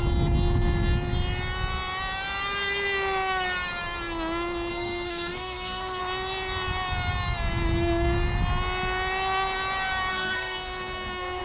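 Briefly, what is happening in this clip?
Cox TD .010 glow-fuel two-stroke model engine running at full speed in a model plane flying overhead: a thin, high, insect-like buzz that rises and falls in pitch as the plane passes back and forth. Several bursts of low rumbling noise on the microphone are louder than the engine.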